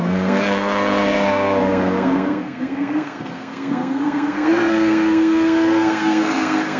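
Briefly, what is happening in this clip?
Rally car engines driven hard on a dirt track, revving up and dropping back again and again with gear changes and throttle lifts as the cars slide through the corners.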